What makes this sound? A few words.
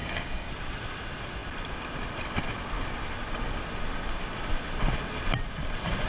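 bicycle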